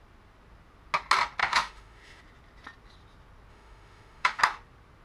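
Hard plastic toy track tiles and parts clattering against each other as they are handled: a cluster of clicks about a second in, and two more near the end.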